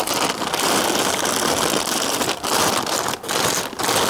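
Plastic packaging film crinkling and rustling in irregular handfuls as the parts are unwrapped and pulled out by hand.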